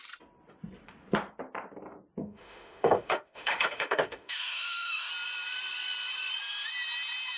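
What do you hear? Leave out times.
Irregular scraping and sharp knocks from wood and metal bar clamps being set on a wooden frame.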